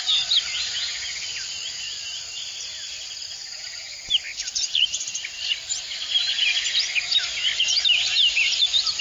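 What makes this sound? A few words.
birds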